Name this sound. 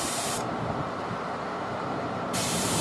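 airbrush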